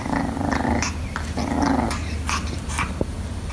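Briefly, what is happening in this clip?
Shih Tzu puppy growling in play while mouthing a ball, in three short low bursts with small clicks and scuffs between them.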